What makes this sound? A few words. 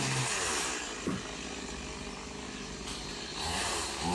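chainsaw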